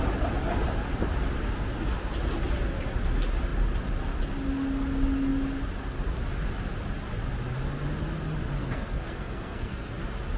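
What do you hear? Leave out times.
Downtown street traffic: a steady rumble of passing vehicles.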